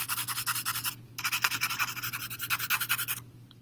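Coloured pencil shading on paper: rapid back-and-forth scratchy strokes in two spells, with a short break about a second in.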